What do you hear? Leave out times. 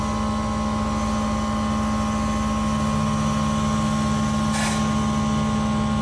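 Steady mechanical hum with several constant tones. Over it, a small quadcopter's propeller whine wavers at times, with a few brief clicks.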